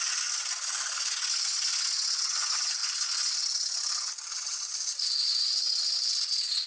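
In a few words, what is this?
brush scrubbing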